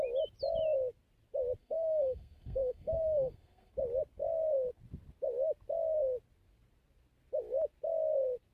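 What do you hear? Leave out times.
Spotted dove cooing over and over in short phrases of two or three coos.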